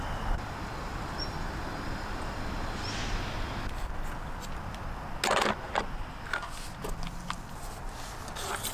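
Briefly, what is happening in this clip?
Handling noise from a Bosch GAS 18V-12 MC dust extractor: clicks, knocks and rubbing of its corrugated plastic hose and plastic body as the hose is wound around the unit, over a steady low rumble.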